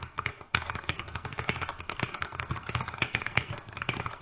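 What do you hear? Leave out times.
Fast, continuous typing on a custom RK68 keyboard with lubed Gateron Milky Yellow linear switches on a stainless steel plate. The keystrokes run densely, with a few brief pauses.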